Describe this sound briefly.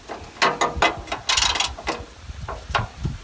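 Hand ratchet wrench clicking in short, irregular runs, with scattered metal clicks, as bolts on a tractor radiator are worked loose.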